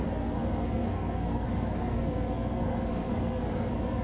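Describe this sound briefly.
A steady mechanical hum and low rumble with a fixed pitch that does not change. No thunder or rain stands out.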